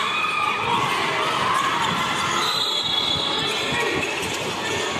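Basketball game sounds echoing in a large gym: a ball dribbled and bouncing on the court, with indistinct spectator voices in the background.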